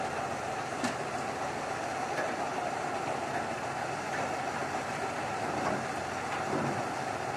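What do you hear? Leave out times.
Semi truck's diesel engine idling steadily.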